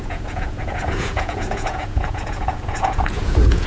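Pen writing on paper: faint scratching in short, irregular strokes as a line of handwriting is written.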